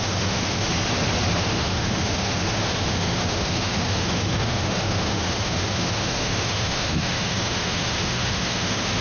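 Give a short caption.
CNC profile cutting machine's torch cutting steel plate: a loud, steady hiss with a low hum underneath.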